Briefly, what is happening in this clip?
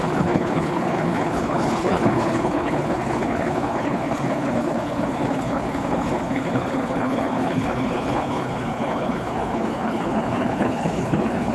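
MTR East Rail Line electric train running, heard inside the passenger car. The wheels and running gear make a dense rumble, with a whine that slowly falls in pitch. The sound grows gradually quieter as the train slows on its approach to the next station.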